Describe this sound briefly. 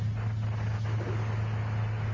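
A boat's engine running steadily with a low, even hum, under the rush of water along the hull.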